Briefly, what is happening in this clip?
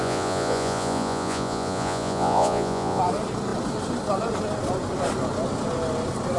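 Urban street ambience: a steady low hum of motor traffic.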